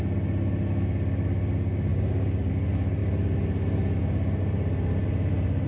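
KiHa 40-series diesel railcar's engine running with a steady low drone as the train moves off along the line, heard from inside the carriage.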